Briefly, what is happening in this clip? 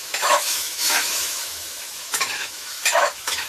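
A spoon stirring and scraping in a clay cazuela over a wood fire, in irregular strokes, over the steady sizzle of food frying in the pot.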